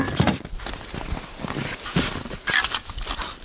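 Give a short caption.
Ice auger being handled and assembled out of a plastic sled: repeated knocks, clatter and rustling of the metal auger and plastic parts.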